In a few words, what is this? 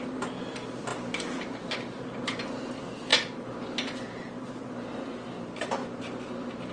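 screws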